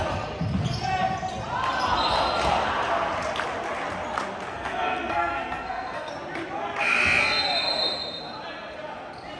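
Basketball bouncing on a hardwood gym floor during live play, under shouting players and a murmuring crowd, with echo from the large gym. A brief shrill sound about seven seconds in is the loudest moment.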